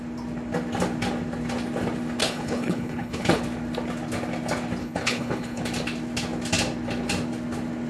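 Popcorn kernels popping inside a running Panasonic microwave oven: a scattered run of sharp pops, a few a second, over the oven's steady hum.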